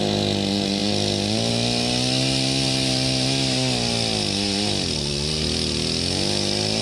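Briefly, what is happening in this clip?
Chainsaw running at full throttle in a felling cut through a large, very wet trunk, its pitch sagging under load and recovering again and again as the wet wood clogs the saw.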